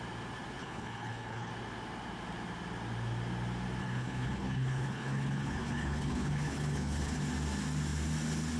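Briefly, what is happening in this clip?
CrossCountry Class 221 Super Voyager diesel multiple unit pulling out.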